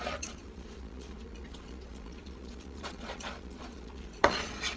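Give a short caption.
A chef's knife slicing cooked chicken thighs on a wooden cutting board: faint, scattered taps and scrapes of the blade against the board.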